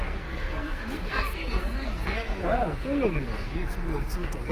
Walking through the various areas in the park, Binaural recording, Zoom H6+ Soundman OKM II